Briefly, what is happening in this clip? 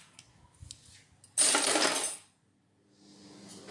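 Dishes and kitchen utensils clattering as they are picked up and set down: a string of irregular sharp clinks and knocks, some ringing briefly.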